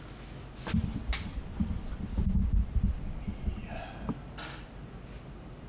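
A run of low thumps and knocks with a few sharp clicks, bunched between about a half and three seconds in, then a few fainter rustles.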